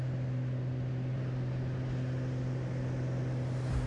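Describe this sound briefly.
Single-engine propeller plane's engine running steadily at takeoff power, heard from inside the cabin as a loud, even drone.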